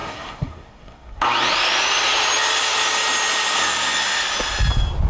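Ryobi circular saw starting with a quickly rising whine and cutting through a wooden board for about three seconds, then stopping abruptly. A few low thumps follow near the end.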